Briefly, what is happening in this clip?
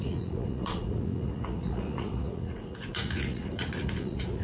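Steel spoon stirring a thin rice-flour and water paste in a glass bowl.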